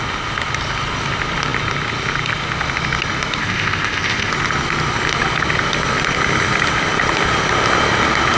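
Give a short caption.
Raindrops striking the camera housing as many small irregular clicks over a steady hiss of rain and wet road.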